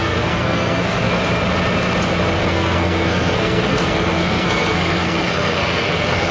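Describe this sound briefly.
Class 73/9 electro-diesel locomotive running on its MTU V8 diesel engine as it hauls a train slowly past.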